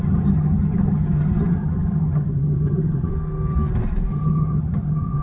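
John Deere 329E compact track loader's diesel engine running steadily under work. In the second half its reversing alarm sounds three short beeps as the machine backs up.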